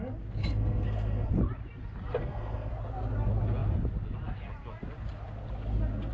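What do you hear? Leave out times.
Steady low rumble of a dive boat's engine running at idle, with people talking and gear clicking on deck.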